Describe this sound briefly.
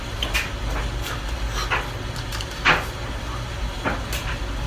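Scattered soft clicks and taps from hands striking and brushing against each other and the shirt during sign language.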